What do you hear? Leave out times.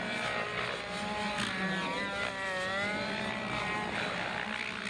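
Radio-controlled helicopter with a two-stroke petrol engine and a rotor of about 1.7 m, flying aerobatics: the engine's pitch rises and falls over and over as it manoeuvres, over a steady low hum.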